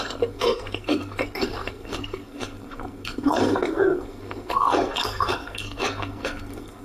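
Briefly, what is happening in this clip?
A man chewing a mouthful of boiled potato, sausage and salad close to the microphone: quiet wet chewing and small mouth clicks, with a few louder bursts of chewing.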